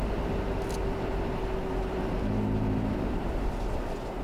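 Steady road, engine and exhaust rumble heard inside the cab of a 2022 Toyota Tacoma pickup cruising on the road.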